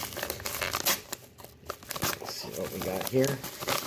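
Paper-faced bubble mailer crinkling and rustling as it is handled in the hands, in irregular sharp crackles.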